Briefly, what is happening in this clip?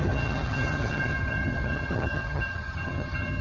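Grade-crossing warning bell ringing in a quick, even pulse over the low rumble of two EMD F59PH diesel locomotives and their train pulling away.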